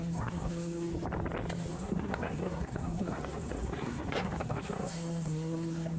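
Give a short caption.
Boat engine running steadily, its note shifting in pitch now and then, with wind buffeting the microphone and rough sea water rushing along the hull.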